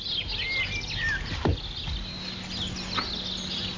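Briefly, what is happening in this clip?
Birds chirping and twittering in a dense chorus of rapid high calls.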